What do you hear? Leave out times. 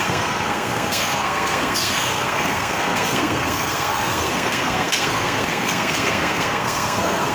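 Robotic case packer for bagged snacks running: a steady mechanical din of conveyors and machinery with a faint steady whine, broken by a few short high swishes.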